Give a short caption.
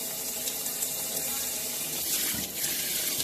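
Kitchen tap water running into a pot of raw rice.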